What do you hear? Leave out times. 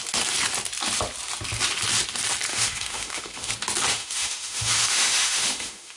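Thin clear plastic shrink-wrap being peeled off a small cardboard box and crumpled by hand: a steady crinkling and crackling with some tearing.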